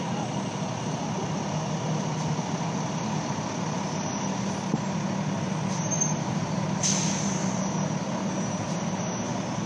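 A convoy of fire crew trucks and crew buggies rolling slowly past, their engines giving a steady low hum. A click and then a short sharp sound come a little past the middle.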